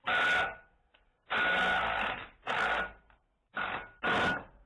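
Power tool run in five short bursts of about half a second to a second each, with a steady whine through each one, working on a manifold stud that came out seized in its nut.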